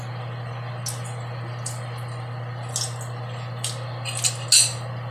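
Eating sounds: faint clicks while chewing and a fork clinking on a plate, the loudest clink about four and a half seconds in, over a steady low hum.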